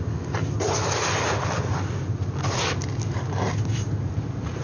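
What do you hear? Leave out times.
Hands scooping and crumbling loose soil in a plastic basin: irregular gritty rustling swishes as clods break and fall.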